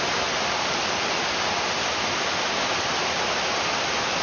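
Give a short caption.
Small waterfall pouring down a rock face into a pool: a steady, even rush of falling and splashing water.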